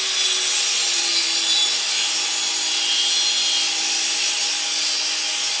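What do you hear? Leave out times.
Table saw running and ripping plywood sheets, its motor tone sagging and recovering as the blade takes the cut.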